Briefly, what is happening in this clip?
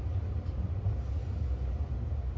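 KiHa 3710 diesel railcar running along the line, heard from inside the car: a steady low rumble of diesel engine and wheels on rail with a constant hum.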